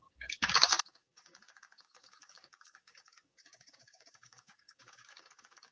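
A brief loud burst of noise about half a second in, then faint, rapid computer-keyboard key clicks of someone typing.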